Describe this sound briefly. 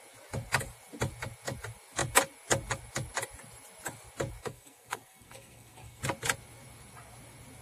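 Irregular faint clicks from the buttons and the turning Sound knob of a Volvo XC90 dashboard radio, over near silence, with no audio heard from the radio itself.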